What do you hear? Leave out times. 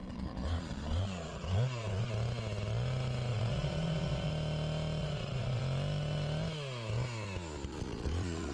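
Gas chainsaw cutting into a large pine log. Its engine runs at high speed in long steady stretches, with the pitch falling and climbing back up several times.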